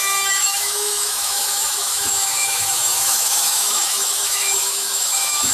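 DeWalt handheld router running at full speed, flush-trimming the edge of a 1/2-inch MDF sheet; a steady high-pitched whine with the hiss of the bit cutting.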